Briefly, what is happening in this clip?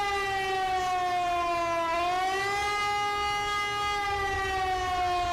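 Loud siren-like wailing tone that rises quickly.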